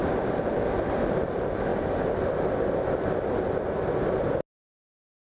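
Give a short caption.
Bixler 1.1 RC plane's stock brushless motor and pusher propeller running steadily, with wind rushing past the onboard camera.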